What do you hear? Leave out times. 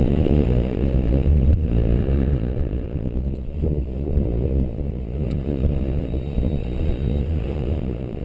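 Airflow buffeting the microphone of a paraglider in flight: a steady low wind rush that swells and eases.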